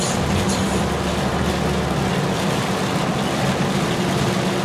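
Steady road noise heard from inside a moving car on a rain-wet road: tyre hiss and a low engine drone.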